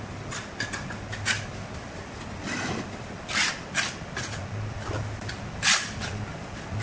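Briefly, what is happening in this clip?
Steel trowel scraping, slapping and tapping on wet cement mortar: an irregular run of short scrapes and clicks.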